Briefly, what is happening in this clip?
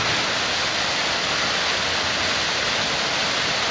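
Steady rushing of a 35-foot waterfall plunging over a rock ledge into a pool.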